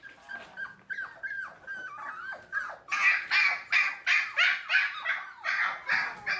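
Keeshond puppies whining in high, thin cries, then about two and a half seconds in breaking into a fast run of loud, high-pitched yapping barks, about three a second.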